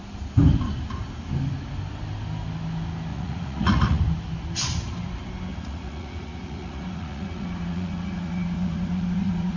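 Automated side-loader garbage truck dumping a cart: a bang about a second in and another near four seconds as the arm handles the cart, a short sharp air hiss just after, typical of an air brake release. Then a steady hum of the truck's engine and hydraulics grows louder and cuts off at the end.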